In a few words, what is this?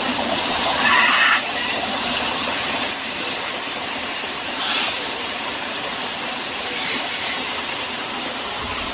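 stream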